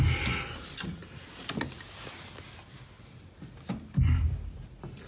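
Two dull thumps about four seconds apart, with a sharp click and a few light ticks between them: wood and tools being handled and knocked on a wooden subfloor.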